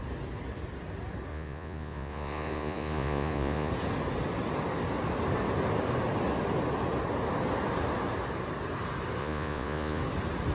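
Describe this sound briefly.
Small waves breaking and washing up a sandy beach.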